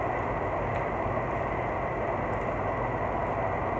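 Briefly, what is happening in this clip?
Steady hum and hiss of background noise, with a few faint clicks from chewing crisp fried plantain (tostones).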